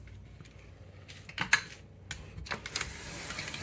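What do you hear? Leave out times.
A door being unlocked and opened: a run of sharp, irregular clicks from the lock and latch.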